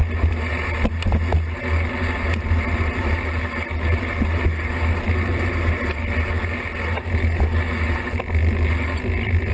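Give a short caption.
Steady loud rumble of a mountain bike descending dirt singletrack, picked up by a camera mounted on the bike: trail and tyre rattle mixed with wind on the microphone, strongest as a deep low rumble.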